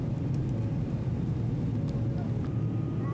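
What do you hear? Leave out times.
Steady airliner cabin noise in flight: the constant low rush of the jet engines and airflow heard from a window seat.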